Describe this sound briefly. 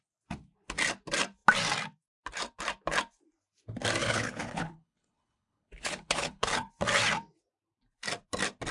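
Metal spatulas scraping across the frozen steel plate of a rolled-ice-cream cold plate in repeated short strokes, with a couple of brief pauses.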